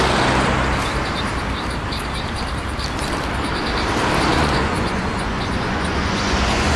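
Road traffic noise, a steady rush that swells as vehicles pass, near the start and again about four and a half seconds in.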